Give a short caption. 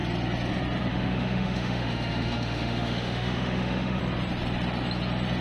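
Tractor diesel engine running steadily, driving a rear-mounted post-hole auger that is boring down into wet, muddy soil.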